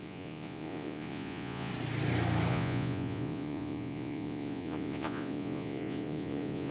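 A vehicle engine running close by, growing louder about two seconds in and then holding a steady hum, with a few light clicks near the end.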